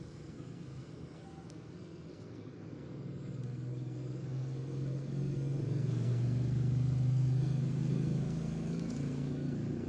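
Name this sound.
motor vehicle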